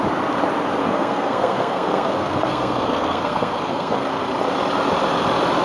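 Steady outdoor background noise: an even, constant hiss with no distinct events.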